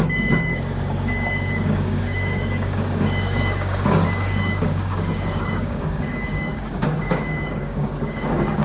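Sany SY35U mini excavator's diesel engine running steadily while its warning alarm beeps about once a second as the machine moves, with a few metallic knocks from the tracks and undercarriage.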